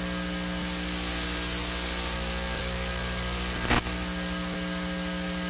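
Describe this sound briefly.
Steady electrical mains hum, a low buzz with several overtones.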